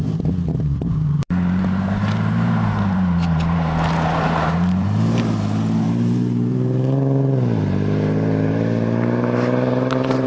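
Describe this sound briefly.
Chrysler Crossfire SRT-6's supercharged 3.2-litre V6 idling and being revved through its new exhaust, heard from behind the twin tailpipes: a steady idle broken by short blips of the throttle and a few slower climbs in revs that fall back to idle.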